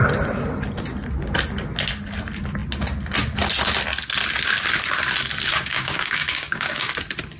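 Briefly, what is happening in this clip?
Foil wrapper of a Pokémon Lost Origin booster pack crinkling as it is torn open at the top and the cards are pulled out.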